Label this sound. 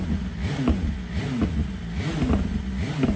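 motorcycle exhaust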